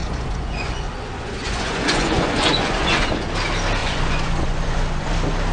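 Inside a MAN truck cab on a gravel road: the truck's steady low engine drone, with a rush of noise swelling about two seconds in and fading by four as a loaded logging truck passes the other way.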